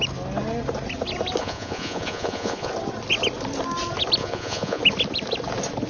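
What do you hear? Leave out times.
A brood of ducklings peeping.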